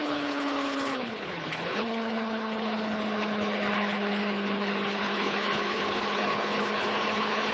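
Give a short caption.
1989 Honda CB1's 399 cc inline-four on its stock exhaust, accelerating hard from a standstill and revving high.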